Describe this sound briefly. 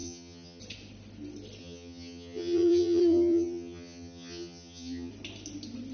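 Water running from a wall tap and splashing as feet are washed under it during wudu ablution.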